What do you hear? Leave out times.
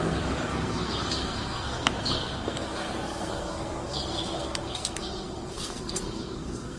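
Outdoor ambience.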